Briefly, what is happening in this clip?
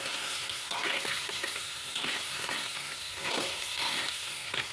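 Chopped crab pieces stir-fried with curry paste in a wok: steady sizzling, with a metal spatula repeatedly scraping and clacking against the wok and the shells.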